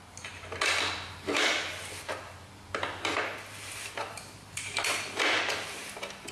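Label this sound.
metal tools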